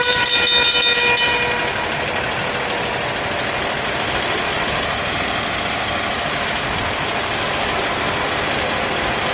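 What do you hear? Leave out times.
Freight train flatcars rolling past, a steady clatter of wheels on rail.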